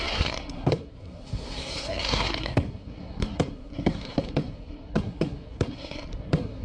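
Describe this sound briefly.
Firework display: an irregular run of sharp bangs from bursting aerial shells, dozens of them, with brief stretches of hiss in between.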